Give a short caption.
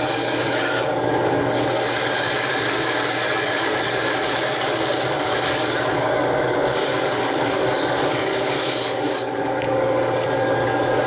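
Harbor Freight 9-inch benchtop bandsaw running, its blade cutting through a taped stack of fifteen Kydex sheets with a steady rasping over the hum of the motor. The high rasping eases and picks up again several times as the stack is fed through the cut.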